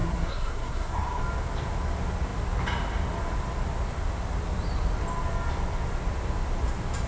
"Five ambiances in the time of COVID19" Soundscape
Chapter XXXVII of Ascolto il tuo cuore, città. I listen to your heart, city
Wednesday April 8 2020. Fixed position on an internal terrace at San Salvario district Turin, twenty nine days after emergency disposition due to the epidemic of COVID19.
Five recording realized at 8:00 a.m., 11:00 a.m., 2:00 p.m., 5:00 p.m. and 8:00 p.m. each one of 4’33”, in the frame of the project Les ambiances des espaces publics en temps de Coronavirus et de confinement, CRESSON-Grenoble research activity.
The five audio samplings are assembled here in a single audio file in chronological sequence, separated by 7'' of silence. Total duration: 23’13”